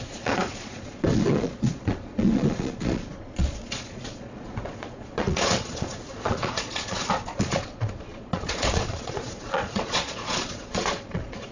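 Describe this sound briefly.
Silver foil baseball card packs being handled and opened: irregular crinkling of the foil wrappers, with quick sharp crackles throughout.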